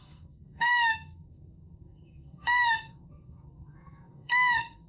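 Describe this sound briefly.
Lure call for lesser mouse-deer (kancil).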